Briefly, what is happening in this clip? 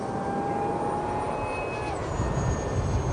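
Distant jet noise from a Boeing 787-8 on approach with its Rolls-Royce Trent 1000 engines.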